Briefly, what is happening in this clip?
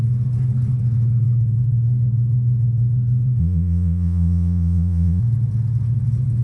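A steady low engine hum, even in pitch and loudness throughout.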